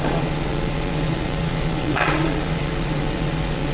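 Steady electrical mains hum with several steady tones layered in it, and a single short faint noise about two seconds in.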